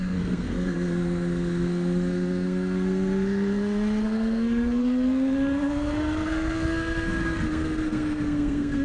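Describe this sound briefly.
Kawasaki ZX-6R inline-four engine under way, its note rising and falling slowly with the throttle.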